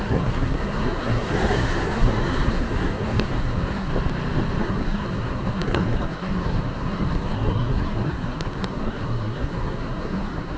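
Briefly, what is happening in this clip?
Motorcycle riding through city traffic: steady wind noise on the microphone over the engine and road traffic noise.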